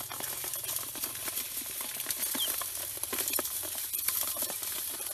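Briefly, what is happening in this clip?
Ducklings pecking and shuffling together.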